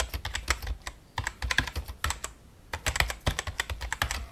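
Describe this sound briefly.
Computer keyboard typing: a quick, faint run of key clicks.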